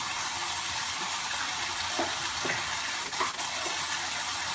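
Chopped onion, garlic and ginger sizzling steadily in hot oil in a frying pan, with a few faint ticks.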